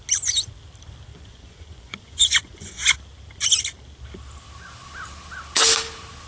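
A single shot from a Benjamin Marauder .25 PCP air rifle: one sharp crack near the end, followed a split second later by a softer knock.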